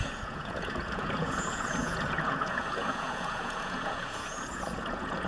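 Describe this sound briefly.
Scuba divers' regulator breathing heard underwater: a steady muffled wash of bubbling.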